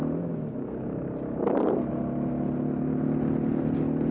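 Kawasaki KLR 650's single-cylinder four-stroke engine running at road speed, easing off briefly about half a second in. About one and a half seconds in, a short, loud rush of noise cuts across it before the steady engine note returns.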